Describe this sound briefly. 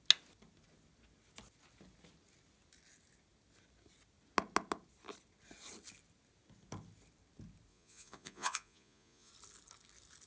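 Small plastic containers of sequins and glitter handled and shaken over a glass dish of slime, with sharp plastic clicks and short spells of rattling and pattering as the pieces fall.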